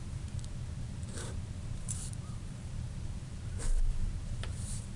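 Marker pen drawing short straight lines along a ruler on paper, a few quick scratchy strokes. There is a louder stroke with a low thump about four seconds in, followed by a small click.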